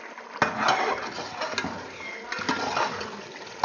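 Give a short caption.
Steel ladle stirring and scraping beef mince in an aluminium pot, with irregular knocks against the pot, over the wet sizzle of the mince as its yogurt liquid cooks down.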